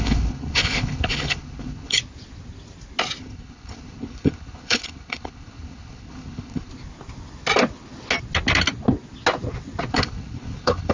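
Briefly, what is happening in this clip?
Metal knife and fork clinking and scraping on ceramic plates while roast beef is carved and served, with a rough scraping stretch early on and a quick run of sharp clinks later.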